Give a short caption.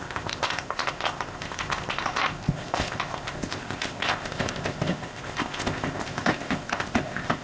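Rapid, irregular light taps, clicks and rustles of a silicone-tipped cat teaser wand being flicked and dragged across a foam floor mat while a cat bats at it.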